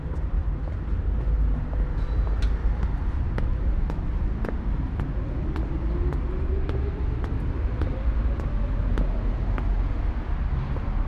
U-bahn station, Rosa Luxemburg Platz, Mitte, Berlin, Germany - walking, silence, train comes
Sonopoetic paths Berlin